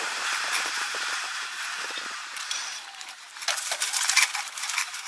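Footsteps of a person walking on a paved street and then on gritty concrete, over a steady background hiss, with a few sharper steps about three to four seconds in.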